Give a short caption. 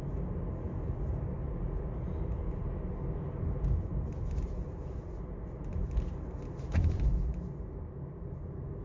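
Steady low rumble of a car driving along a city street.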